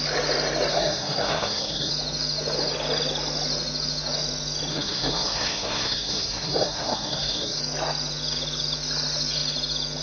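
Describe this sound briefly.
Night chorus of crickets chirping steadily in fast pulses.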